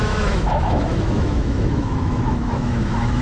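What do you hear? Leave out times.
Rotax Max 125cc two-stroke kart engine heard from on board.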